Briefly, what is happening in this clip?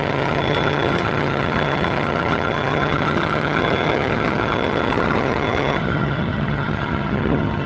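Yanmar compact tractor's diesel engine running steadily, its sound changing abruptly several times. A high, regular reversing alarm beeps in two long runs.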